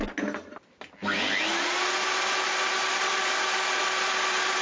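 DeWalt plunge router switched on about a second in: the motor spins up with a rising whine and then runs steadily at full speed.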